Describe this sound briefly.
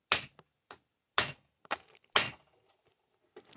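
Hammer striking a steel punch to drive the armature shaft of a Craftsman table saw motor out of a stuck bearing held in a bearing separator.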